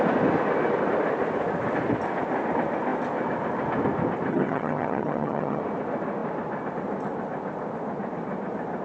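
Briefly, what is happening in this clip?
Freight train's boxcars rolling past on the rails.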